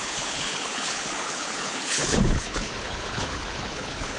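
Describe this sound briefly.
The Bigar stream running over rocks in a steady rush.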